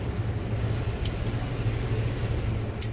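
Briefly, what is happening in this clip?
Light metallic clinks and knocks as an aluminium-bodied pneumatic air cylinder is handled and set down among other cylinders.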